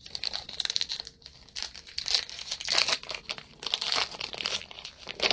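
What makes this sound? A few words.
card pack wrapper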